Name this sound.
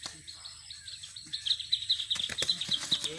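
birds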